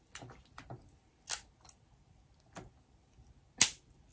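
Cooked snow crab leg shells cracking and snapping as they are broken apart by hand: about six sharp cracks at irregular intervals, the loudest near the end.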